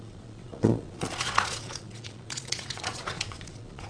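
Plastic packaging crinkling as small accessories are handled in and out of a cardboard box, with a soft knock about a second in and scattered crackles.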